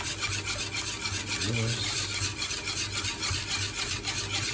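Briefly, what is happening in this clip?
Wire balloon whisk scraping quickly and continuously against the bottom and sides of a saucepan while whisking a thick ketchup-based barbecue sauce.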